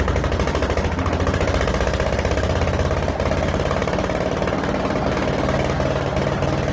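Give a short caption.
Engine-driven drum concrete mixer running under load with a rapid, even knocking beat.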